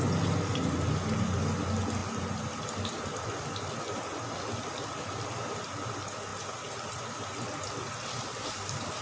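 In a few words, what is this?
frying onions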